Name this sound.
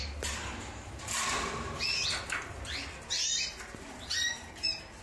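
conure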